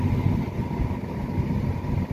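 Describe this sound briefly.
Combine harvester running steadily while cutting soybeans, heard from inside the cab: a constant drone of engine and threshing machinery with a faint steady whine.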